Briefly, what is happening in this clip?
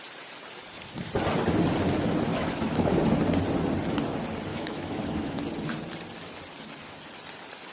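Steady rain falling.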